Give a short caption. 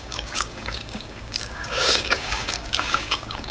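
Close-up eating of sweet-spicy Thai-style shrimp: repeated biting and crunching with chewing in between, irregular, with several louder bites.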